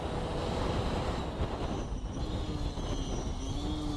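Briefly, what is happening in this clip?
Aprilia RS4 50's two-stroke single-cylinder engine with a Gianelli carbon exhaust, pitch rising as the bike accelerates through each gear and dropping at every shift. Heavy wind rushes over the microphone throughout.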